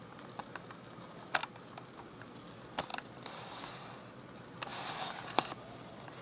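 Kitten sniffing right at the microphone, with short breathy puffs and several sharp clicks and taps as it nuzzles and bumps the camera; the loudest click comes near the end.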